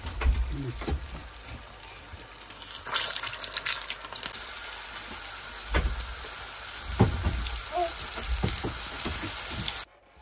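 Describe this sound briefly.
Flour-coated fish pieces deep-frying in hot oil, with a steady sizzle and a few knocks and clinks of a utensil in the pan as the pieces are lifted out.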